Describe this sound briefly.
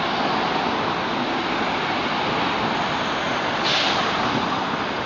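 Steady city street traffic: cars, vans and buses driving past.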